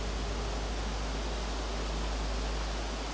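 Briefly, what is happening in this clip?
Steady hiss of heavy rain pouring down in a storm.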